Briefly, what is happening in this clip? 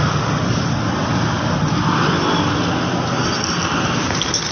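A motor vehicle engine running steadily, with handling knocks and rustles from the camera.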